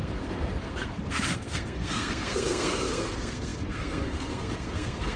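Tank cars of a Norfolk Southern freight train rolling past close by: steady rumble of steel wheels on rail, with a short burst of sharper metallic noise about one and a half seconds in.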